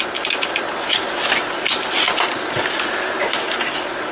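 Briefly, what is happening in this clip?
Small surgical scissors snipping and clicking in short irregular bursts as they cut the knee guards off a doll's legs.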